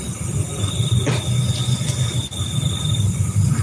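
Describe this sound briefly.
A thin, high insect trill that comes and goes in long stretches, over a steady low rumble.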